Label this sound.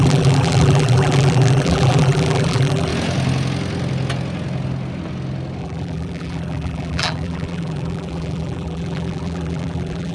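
tractor engine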